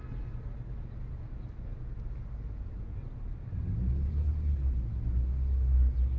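Low steady rumble, swelling louder about three and a half seconds in and easing off near the end.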